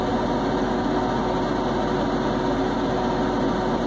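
Steady mechanical hum with an even hiss and a faint steady tone, unchanging throughout.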